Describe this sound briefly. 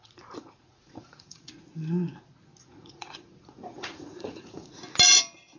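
Close-miked eating sounds: chewing and small mouth noises while a metal spoon scoops rice and chicken soup from a plate.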